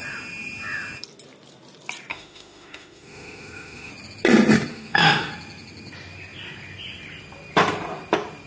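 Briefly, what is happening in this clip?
Stovetop pressure cooker venting steam through its weight valve.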